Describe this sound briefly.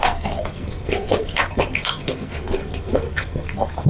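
Close-miked wet chewing of a whole abalone: many irregular sticky clicks and smacks of the mouth, louder in a few bunches.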